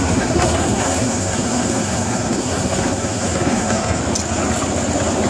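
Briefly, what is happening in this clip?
Portable drum concrete mixer running.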